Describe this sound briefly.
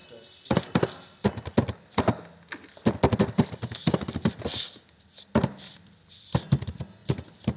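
Computer keyboard typing: irregular runs of sharp key clicks.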